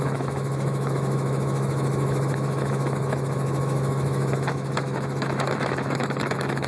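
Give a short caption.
Helicopter's engine and rotor heard from inside the cabin in flight: a loud, steady drone with a strong low hum.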